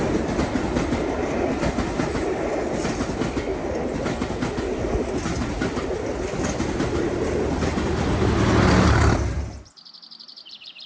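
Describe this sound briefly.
The Jacobite steam-hauled passenger train rumbling past, its wheels clicking over the rail joints.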